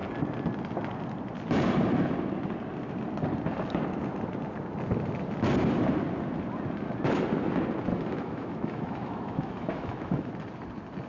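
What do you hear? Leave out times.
Fireworks bursting in the sky.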